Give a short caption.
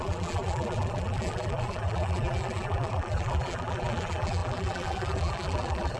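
SU42 diesel locomotive's engine running steadily under power, heard close up from the coupled coach, mixed with rail noise.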